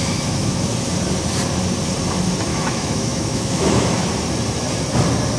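Steady mechanical drone of a large auto service shop, ventilation and machinery hum, with a few faint knocks around the middle and near the end.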